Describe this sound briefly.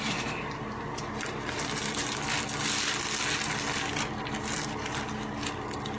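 Scratching and rustling close to the microphone over a steady electrical hum.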